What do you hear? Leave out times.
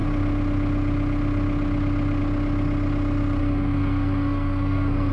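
A Cat 305.5E2 mini excavator's diesel engine and hydraulics running steadily while the upper structure swings on its swing gear, with a steady hum over the engine.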